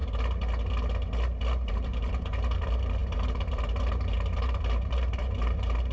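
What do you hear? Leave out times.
Cammed LS3 V8 of a Holden Commodore idling loudly and steadily, with no revving.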